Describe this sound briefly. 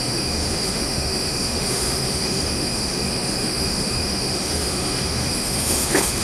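Night insects, crickets, chirring steadily at a high pitch.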